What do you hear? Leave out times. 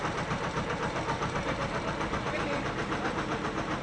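Tatra 805's air-cooled V8 petrol engine idling steadily on the bare truck chassis, with an even pulsing beat.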